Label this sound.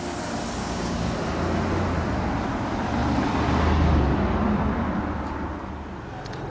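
electric train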